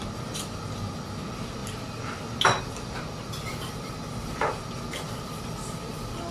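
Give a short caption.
Crisp butter-toasted French bread crunching as it is bitten and chewed: a few sharp crunches.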